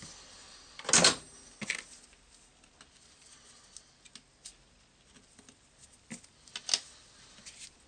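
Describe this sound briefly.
Scattered clicks and knocks as a Makita cordless angle grinder's housing and small parts are handled during reassembly.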